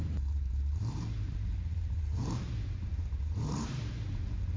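Holden VR Clubsport's V8 idling through its exhaust, blipped three times, each blip a quick rise and fall in revs.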